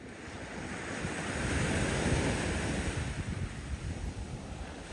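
Small sea waves washing onto a sandy shore, the surf swelling over the first couple of seconds, with wind rumbling on the microphone.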